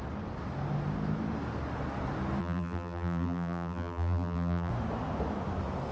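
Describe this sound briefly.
Steady low rumble of motor traffic.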